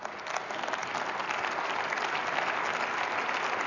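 A large seated audience applauding, many hands clapping at once; the applause swells over the first second and then holds steady.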